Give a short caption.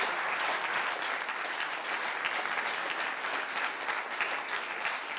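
Audience applause.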